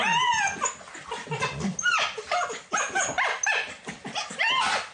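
Alaskan Malamute puppies play-fighting with a young adult malamute. They give a quick run of short yips and yelps, each call rising and falling in pitch, with barks mixed in.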